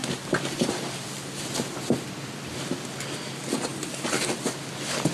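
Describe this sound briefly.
Small dogs scuffling on bedding close to the phone.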